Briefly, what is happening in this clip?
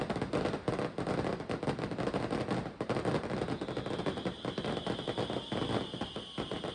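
Fireworks display: a rapid, near-continuous barrage of bangs and crackling.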